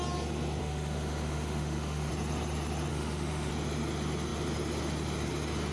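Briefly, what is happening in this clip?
Indian Railways locomotive passing close by with a steady low hum and a few short high hisses.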